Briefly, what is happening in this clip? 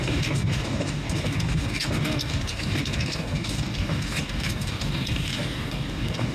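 Truck engine running at low speed, heard from inside the cab as a steady low rumble. Scattered knocks and rattles come from the cab as the truck jolts slowly over a flooded, potholed road.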